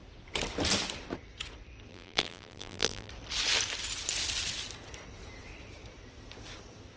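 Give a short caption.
Broken glass shards clinking and crunching as they are handled and stepped on: scattered short sharp clinks and knocks.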